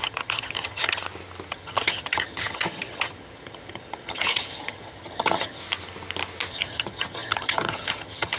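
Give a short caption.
A 15 cm sheet of origami paper being folded and creased by hand: irregular crisp crinkles and rustles as the paper is bent and fingers press the folds flat.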